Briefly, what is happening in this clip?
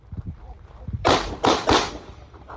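Pistol shots fired rapidly, mostly in quick pairs, some twenty in all.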